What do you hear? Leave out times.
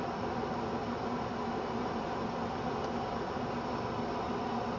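Esqual VM-1 light sport aircraft's engine and propeller running steadily in flight, heard from inside the cockpit: an even drone with several held tones.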